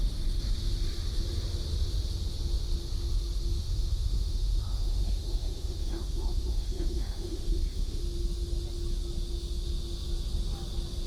大海里, Dayuan Dist., Taoyuan City - Cicadas and the plane
Cicadas and Birds sound, Near the airport, take off, Many people are watching the plane